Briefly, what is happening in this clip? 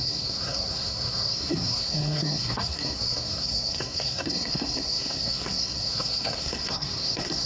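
Steady chorus of insects, a continuous high-pitched trill, with a few faint clicks and rustles.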